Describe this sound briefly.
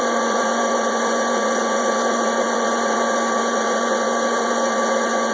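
Hot-air popcorn popper running steadily, its fan and heater blowing coffee beans around the roasting chamber with a constant whirr and hum. The roast is past first crack.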